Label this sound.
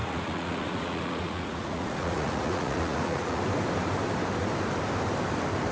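river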